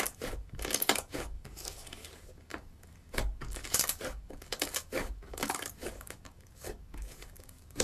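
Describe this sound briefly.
Thick slime with eyeshadow powder mixed in, stretched and folded by hand.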